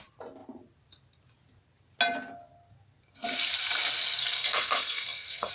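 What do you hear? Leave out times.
Sliced red onions dropped into hot cooking oil in an aluminium pot.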